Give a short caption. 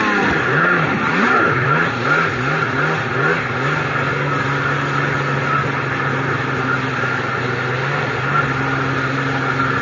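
1998 Kawasaki SXi Pro stand-up jet ski's two-stroke engine running under way.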